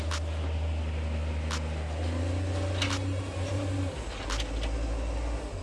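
A New Holland wheel loader's diesel engine working as the loader pushes its grapple bucket into a silage pile, a steady low drone whose note changes about four seconds in. Sharp clicks sound roughly every second and a half over it.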